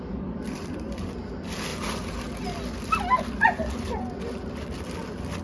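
Doberman whining, a quick run of short, high whimpers that rise and fall in pitch in the middle: a dog impatient to be given its food.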